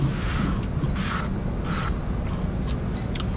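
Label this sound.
pencil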